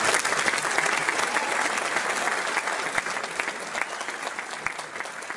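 Audience applauding: dense clapping that slowly fades.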